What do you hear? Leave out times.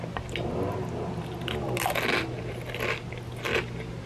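A person biting into a barbecue chip loaded with cream-cheese dip.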